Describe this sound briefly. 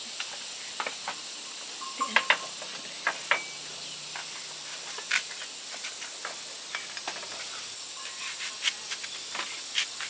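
Steady high-pitched drone of insects.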